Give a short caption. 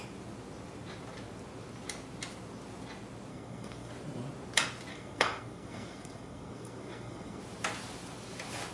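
Scattered light clicks and knocks of a graphics card being pushed and worked into a PCIe slot.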